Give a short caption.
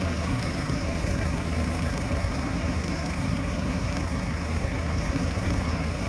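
An engine running steadily at a constant speed, without revving.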